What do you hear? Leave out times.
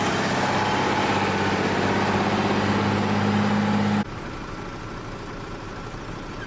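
Fire tanker trucks' diesel engines running steadily.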